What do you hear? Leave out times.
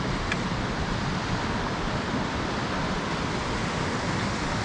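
Steady rushing of a mountain stream, an even wash of water noise.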